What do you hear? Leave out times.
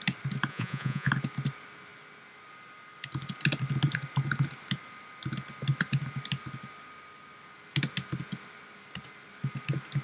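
Typing on a computer keyboard: runs of rapid keystrokes broken by short pauses.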